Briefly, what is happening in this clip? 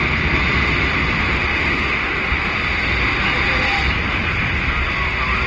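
Steady wind rushing over a GoPro camera's microphone during paraglider flight.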